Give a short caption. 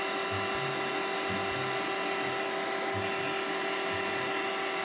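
Electric meat grinder running steadily under load, with a constant motor whine and an uneven low churning as its auger forces pink slime out through the cutting plate.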